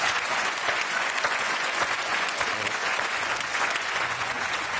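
Studio audience applauding, an even patter of many hands clapping that thins out near the end.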